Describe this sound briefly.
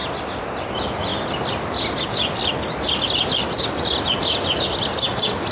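House sparrows squabbling.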